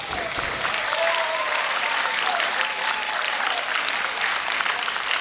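Audience applauding steadily, with a few voices cheering over the clapping in the first few seconds.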